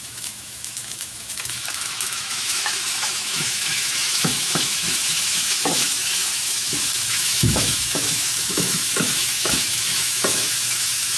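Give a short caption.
Shrimp frying in hot oil in a small frying pan.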